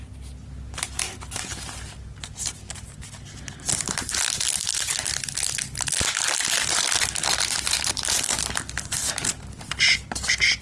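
Foil Yu-Gi-Oh booster pack wrapper being torn open and crinkled, a dense crackling that starts about four seconds in and lasts several seconds, with one sharp click midway.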